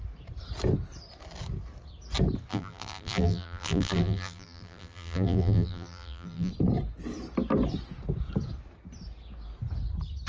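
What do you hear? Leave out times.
Kitchen knife cutting through raw pumpkin and striking a wooden log-slice chopping block in irregular sharp knocks.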